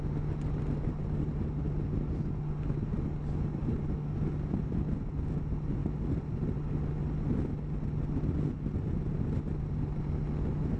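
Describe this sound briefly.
BMW S1000 XR's inline-four engine running at a steady cruising speed, holding one even note, under wind and road noise.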